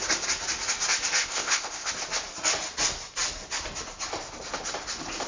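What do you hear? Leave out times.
Wide flat bristle brush scrubbing oil paint across a plywood panel in quick, repeated back-and-forth strokes, each stroke a short scratchy rasp.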